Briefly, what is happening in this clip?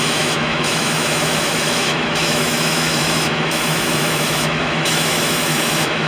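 Iwata airbrush hissing as it sprays small gray dots of paint onto a jerkbait.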